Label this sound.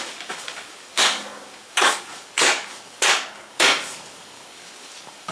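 stovepipe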